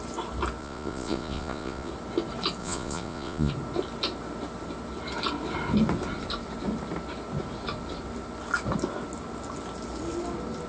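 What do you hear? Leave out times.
A person eating fried chicken wings: quiet, wet chewing and biting with scattered small clicks and smacks of the mouth.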